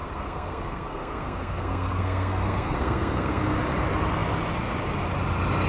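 Small motorcycle engines: one idling close by while several small motorcycles ride past, the engine sound getting louder about one and a half seconds in.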